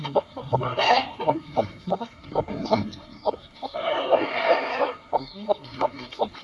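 A hen clucking in short, quick, repeated clucks, with high thin chirps repeating over the last couple of seconds.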